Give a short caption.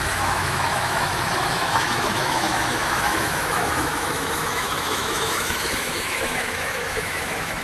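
Outdoor street ambience: a steady rushing noise that slowly fades.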